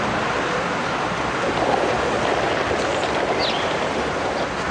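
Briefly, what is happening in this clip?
Steady city traffic noise, a continuous even wash of road sound with no single vehicle standing out.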